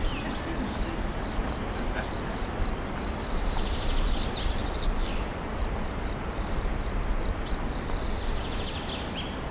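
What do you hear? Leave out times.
Insects chirring in a steady, rapidly pulsing high trill, over a steady low outdoor rumble.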